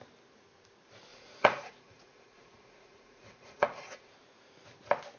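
Kitchen knife slicing tomatoes into rounds on a wooden cutting board: a few separate knocks of the blade against the board, spaced one to two seconds apart, the loudest about a third of the way in.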